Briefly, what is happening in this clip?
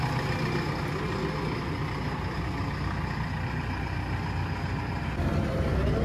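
JCB 3DX backhoe loader's diesel engine running as the machine drives, its revs rising and falling.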